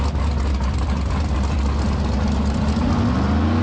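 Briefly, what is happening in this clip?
Drag race car engine running loudly and steadily.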